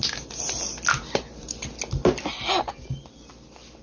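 A girl's breathy mouth noises and exhalations as she reacts to something in her mouth, broken by a few sharp clicks or knocks, the loudest about two seconds in.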